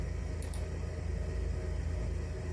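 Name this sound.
computer mouse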